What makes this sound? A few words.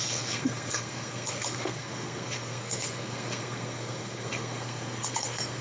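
computer mouse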